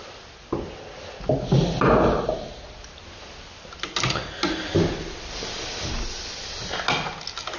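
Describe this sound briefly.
Hand tools and a GFCI outlet with its wires being handled at a plastic electrical box on a wooden wall: irregular clicks, taps and rubbing, with a few sharp knocks.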